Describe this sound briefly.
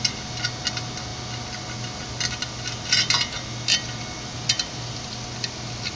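Irregular light metallic clicks and taps as hands handle and seat an aluminium brake caliper cover and its clip hardware, over a faint steady hum.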